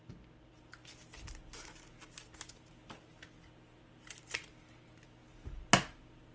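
Trading cards and clear plastic being handled on a tabletop: light rustling and small scattered clicks, with one sharp tap about six seconds in.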